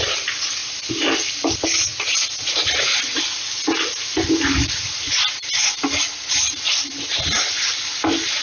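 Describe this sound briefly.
Wooden spatula stirring and scraping sliced onions around an earthenware pot, in a run of irregular strokes over a faint sizzle of coconut oil as the onions sauté.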